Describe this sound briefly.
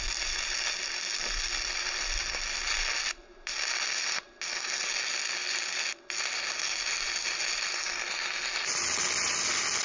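Arc crackling as a 1/8-inch 6010 stick electrode burns at 100 amps DCEP on a Tooliom TL-200T welder.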